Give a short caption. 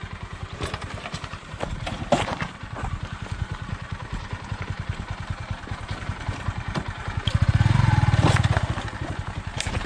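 Motorcycle engine running at low speed on a rough rocky trail, its exhaust pulsing evenly.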